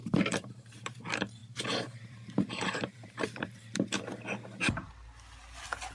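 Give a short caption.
Irregular sharp clicks and knocks with brief scrapes, from a hole saw in a hand press being worked down onto a sheet of leather and the metal cutter being handled.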